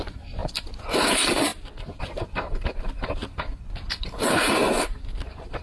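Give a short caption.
Two loud slurps of noodles being sucked in.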